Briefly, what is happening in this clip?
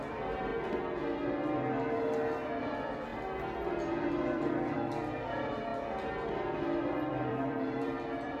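York Minster's heavy ring of twelve church bells (tenor 59 cwt) being rung full circle. The bells strike one after another in continuous rows that step down in pitch from treble to tenor, with a deep, booming tone.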